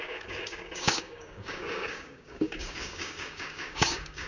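Airsoft rifle fired in single shots: four sharp cracks, a second or so apart.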